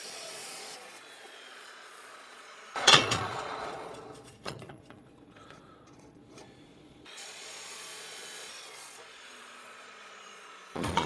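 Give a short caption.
Abrasive chop saw cutting steel stock.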